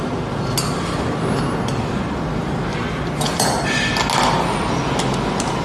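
Light metallic clinks and taps as bolts are fitted and turned into the steel bracket strips on the back of a weight bench's padded backrest. The clinks are scattered, with the two sharpest coming a little past the middle.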